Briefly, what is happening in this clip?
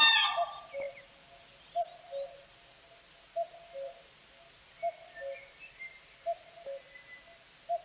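Common cranes trumpeting.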